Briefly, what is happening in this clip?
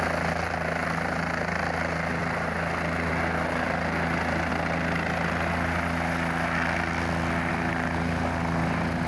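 Medical helicopter's turbine engine and main rotor running on the ground before liftoff: a loud, steady drone.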